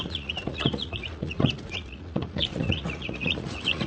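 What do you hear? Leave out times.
A brood of young Wyandotte chicks peeping continuously, many short high chirps overlapping, with scattered soft knocks and rustles among them.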